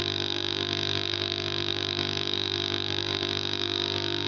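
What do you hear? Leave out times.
Bench grinder running with a steady hum and high whine while an engine valve from a Harley-Davidson Evo Sportster head is held against the spinning wheel.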